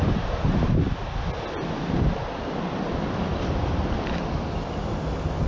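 Wind blowing across the microphone: a steady rushing noise with a few stronger low rumbling gusts in the first half.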